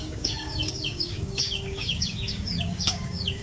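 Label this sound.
rooster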